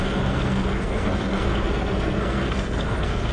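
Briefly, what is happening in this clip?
Close-up sound of the Shay geared steam locomotive SL-31's truck running: bevel gears meshing and wheels on the rails in a steady, dense mechanical clatter.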